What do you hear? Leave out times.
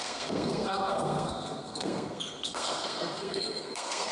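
Basque pelota rally.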